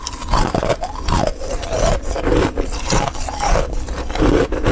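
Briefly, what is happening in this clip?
Close-miked crunching of hard frozen ice discs being bitten and chewed: many sharp cracks and crunches in quick succession.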